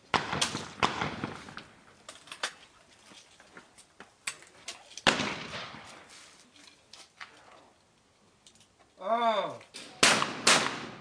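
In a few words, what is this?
shotgun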